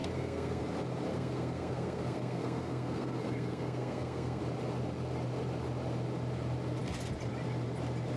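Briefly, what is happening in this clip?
Cabin drone of an Embraer EMB 120 Brasilia's Pratt & Whitney Canada PW118 turboprop engines and propellers during the landing roll: a loud, steady hum with a low propeller tone under a rushing noise.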